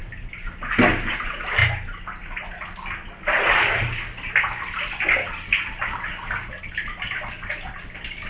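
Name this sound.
bathtub water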